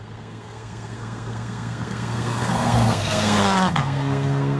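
Rally car engine at full throttle on a gravel road, growing louder as it approaches and passes close about four seconds in, its pitch dropping as it goes by, with a rush of tyre and gravel noise at the pass. A second rally car follows close behind.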